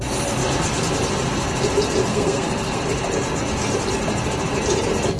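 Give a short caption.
Bathroom sink faucet running, a steady rush of water into the basin.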